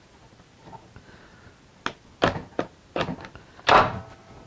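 Scattered knocks and clicks of a cordless drill with a spade bit being handled against a wooden beam, starting about two seconds in, with one loud knock near four seconds that rings briefly.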